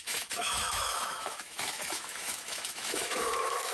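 Crumpled packing paper crinkling and rustling as it is pulled out of a box, with a man's sigh about three seconds in.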